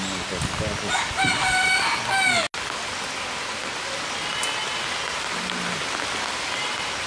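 A rooster crows once, a long call that falls away at its end. After an abrupt cut comes a steady hiss with a few faint ticks.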